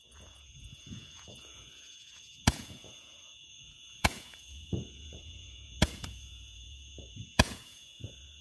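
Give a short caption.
Handheld Roman candle firing its stars one after another.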